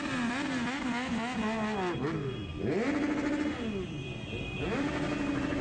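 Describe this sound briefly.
A caravan of motorcycles riding past at low speed.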